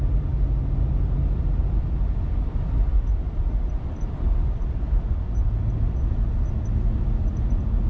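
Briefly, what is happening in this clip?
2024 Ford Super Duty's 7.3 L gas pushrod V8 and its tyres heard inside the cab while driving onto and along the highway: a steady low engine and road rumble.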